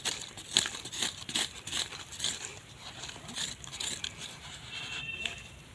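Gloved hands pressing and scraping dry soil, twigs and dead leaves around a small seedling: a run of short scratchy rustles and crackles that thins out about four seconds in.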